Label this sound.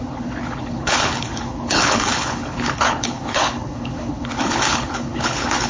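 stirring spoon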